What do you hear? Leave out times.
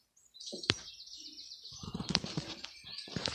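Birds chirping in a film soundtrack heard through a television speaker.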